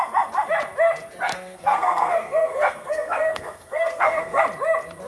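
A dog barking rapidly and repeatedly in short, high barks, with a brief pause a little past the middle.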